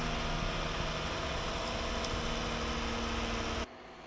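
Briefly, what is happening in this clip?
ECOVACS DEEBOT T20 OMNI robot vacuum-mop running with its suction motor on.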